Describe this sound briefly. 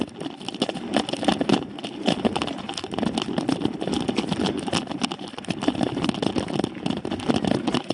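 Mountain bike ridden fast over a dirt singletrack: a steady rumble of tyres on dirt and wind on the microphone.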